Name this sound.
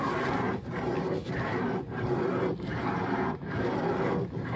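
steering rack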